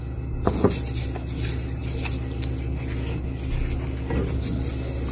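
An onion on a fork rubbed around a hot, oiled wok: an irregular crackling sizzle with scraping as it moves over the metal.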